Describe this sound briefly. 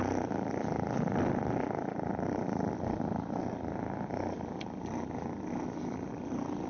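A group of young kittens purring together close to the microphone, a steady continuous rumbling purr, with a few knocks mixed in.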